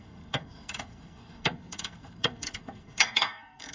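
Irregular metallic clicks and clinks of a socket ratchet working a 17 mm bolt loose, with a short metallic ring about three seconds in.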